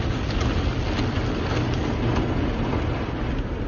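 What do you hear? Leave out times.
Automatic drive-through car wash heard from inside the car: water spray and wash brushes working over the windshield and body, a steady deep rushing noise with no pauses.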